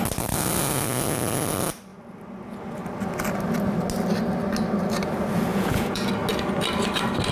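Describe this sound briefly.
Wire-feed welder arc.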